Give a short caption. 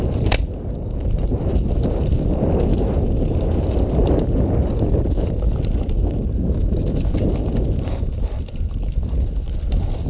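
Mountain bike riding fast over a rough dirt trail: a steady rumble of wind and tyre noise on the camera's microphone, with frequent rattles and knocks from the bike over bumps.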